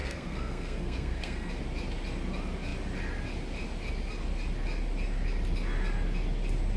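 Birds calling in the background: a rapid chirp repeating about four times a second, with a few short calls, over a steady low hum.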